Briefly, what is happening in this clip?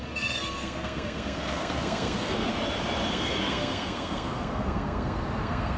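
Tram running on its rails.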